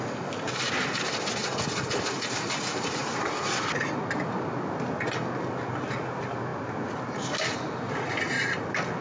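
A new clutch disc and pressure plate for a Land Rover Series III being handled and offered up to the flywheel: metal parts rubbing and scraping, with a few sharp metal clinks, the loudest about three-quarters of the way through.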